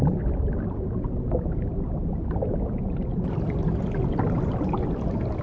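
Underwater ambience: a steady, muffled low rumble of moving water, with a faint hiss joining about three and a half seconds in.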